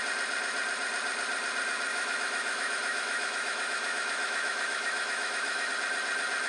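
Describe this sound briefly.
Oil film-strength tester running under load: its electric motor turns the test roller against a weighted sample in oil heated to 100 °C. The sound is a steady mechanical whine with a high, even tone.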